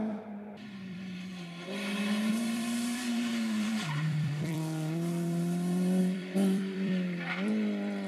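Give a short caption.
Rally-prepared Renault Clio engine revving hard and dropping back again and again through gear changes and lifts as the car approaches and passes at speed.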